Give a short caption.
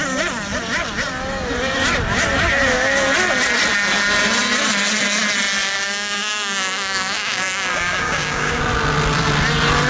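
Radio-controlled model race boats running at speed, their high-pitched engine whine wavering and shifting in pitch as the boats pass and turn.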